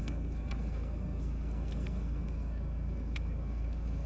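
Steady low rumble of a car idling, heard inside the cabin, with a few faint clicks of chewing.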